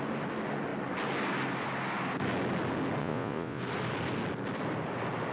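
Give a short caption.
Continuous rumbling roar of bomb explosions, swelling and easing in waves over a steady low drone.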